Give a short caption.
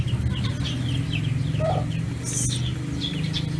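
Chickens clucking and small birds chirping in short, repeated calls over a steady low hum.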